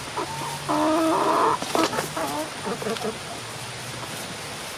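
Backyard chickens clucking while they feed. There is one louder drawn-out call about a second in, a couple of sharp ticks around two seconds, and the calls thin out in the second half.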